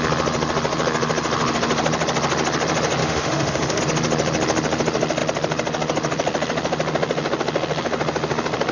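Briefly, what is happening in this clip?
Robinson R66 turbine helicopter running with its rotors turning at speed.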